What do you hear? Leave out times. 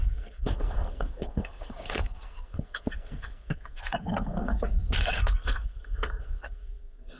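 Irregular crunching and clinking of footsteps on loose rock scree, with a steady low rumble underneath.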